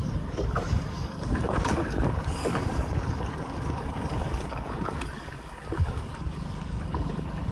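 Low, uneven rumble of a small fishing boat on the river, with a few light knocks and one sharp click about one and a half seconds in.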